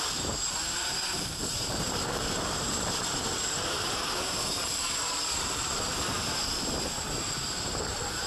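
Q450 quadcopter's electric motors and propellers running with a steady high whine, under gusty wind rumbling on the microphone.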